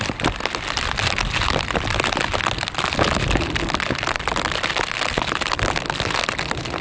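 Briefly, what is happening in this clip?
Rain pattering steadily close to the microphone, a dense crackle of fine drops, with a few brief low rumbles.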